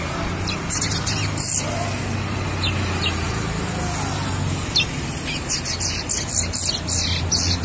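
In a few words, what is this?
seed-finch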